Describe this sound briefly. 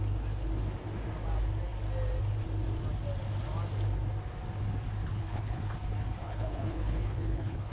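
Twin outboard motors running steadily under way, a constant low drone mixed with wind and water rushing past the hull.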